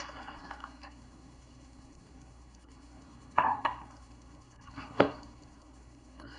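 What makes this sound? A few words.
pouring water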